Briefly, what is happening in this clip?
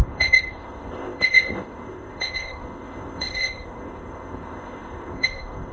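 Small Sumikko Gurashi alarm clock's countdown timer going off.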